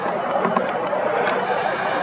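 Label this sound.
camera handling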